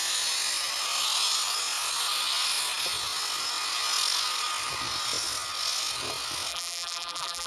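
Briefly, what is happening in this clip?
de Havilland Canada DHC-3 Otter float plane's engine and propeller running with a steady drone as the plane slows on the water on its floats, with water spray hissing off the floats.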